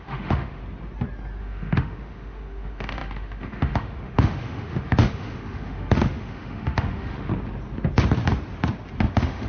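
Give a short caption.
Fireworks display.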